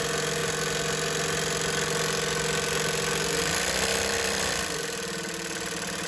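JUKI LH-3528A twin-needle lockstitch industrial sewing machine running steadily, stitching through denim. It speeds up briefly about halfway through, then settles back to a slightly lower, steady running speed.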